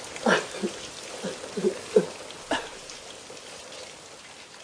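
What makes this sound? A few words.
crying laughter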